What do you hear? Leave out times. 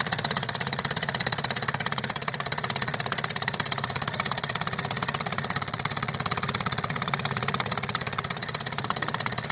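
Vintage light aircraft's piston engine and propeller running steadily.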